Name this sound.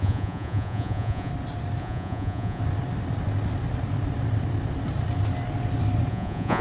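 liquid pouring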